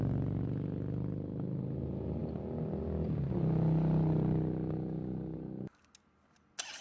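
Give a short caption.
Harley-Davidson V-twin motorcycles revved one after another. A Harley cruiser is blipped up and down.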